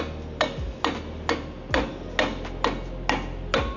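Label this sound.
rubber mallet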